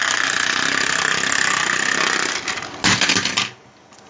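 Motorized Thomas & Friends toy train whirring steadily, its small electric motor and gears buzzing as it runs along plastic track. About three seconds in comes a short clatter of plastic knocks, and then the whirring stops.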